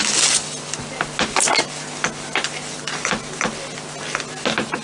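A short rustle, then a string of light, irregular clicks and knocks from hands and tools working on a plastic sugarcraft board.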